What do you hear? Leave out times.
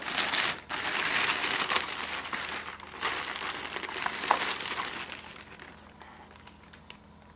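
Shiny plastic packaging bag crinkling and rustling in irregular handfuls as it is handled and opened and a small boxed toy is pulled out.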